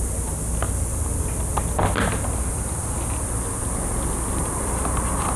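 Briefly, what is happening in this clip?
Small handling sounds as a foam wing and aileron are trimmed of PVC hinge tape and turned on a cutting mat. A few faint ticks.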